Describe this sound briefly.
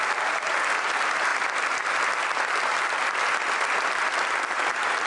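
Concert audience applauding: dense, steady clapping from a full hall.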